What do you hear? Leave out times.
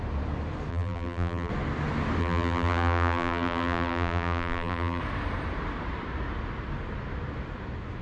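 Street traffic: motor vehicles passing on a city road with a low engine hum. One passes close.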